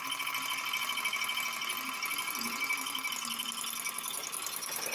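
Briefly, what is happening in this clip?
Small model Stirling engine running fast, its flywheel, crank and piston making a steady, light, fast mechanical whir and clatter.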